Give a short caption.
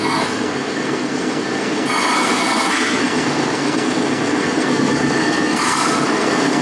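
Union Pacific GE AC4400CW diesel locomotives hauling a loaded coal train approach and pass close by, the engine and wheel noise growing steadily louder.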